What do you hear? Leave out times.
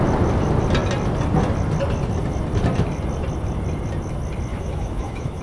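Crickets chirping steadily: a fast, even high-pitched pulsing.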